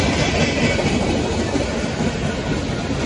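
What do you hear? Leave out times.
Cars of a CSX manifest freight train rolling past: a steady, loud noise of steel wheels running on the rails.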